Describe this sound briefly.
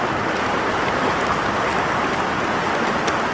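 Stream water flowing and rushing steadily, an even, unbroken wash of sound.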